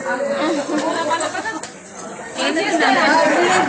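Crowd chatter: several people talking at once, their voices overlapping, with a brief lull about halfway and louder talk after it.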